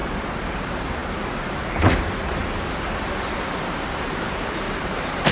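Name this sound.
bang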